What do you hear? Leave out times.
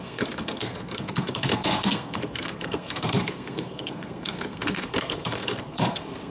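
Computer keyboard typing: irregular runs of keystroke clicks with short pauses between them, as a line of code is typed out.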